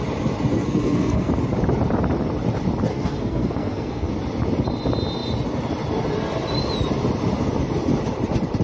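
Passenger train running along the track, heard loud and steady from an open carriage doorway: the continuous noise of the wheels on the rails.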